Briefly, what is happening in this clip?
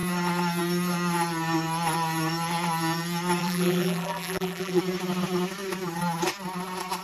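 Small handheld rotary tool (Dremel-type) with a cutting disc, running at high speed: a steady whine whose pitch wavers slightly as the disc is worked against the part.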